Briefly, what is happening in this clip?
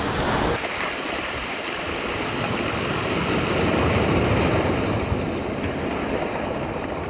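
Ocean surf breaking on a stony beach, swelling and easing in surges, with wind buffeting the microphone.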